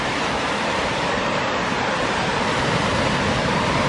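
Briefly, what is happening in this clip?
Steady rushing roar of a nearby waterfall, building a little louder during the walk toward it.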